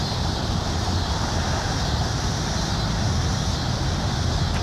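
Steady outdoor background noise: wind rumbling on the microphone under a constant high-pitched hiss.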